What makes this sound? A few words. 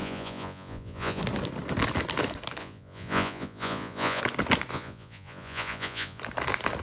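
plastic bag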